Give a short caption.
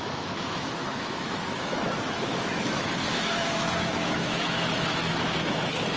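Steady waterfront ambience: wind on the microphone and moving water, with a faint low drone underneath.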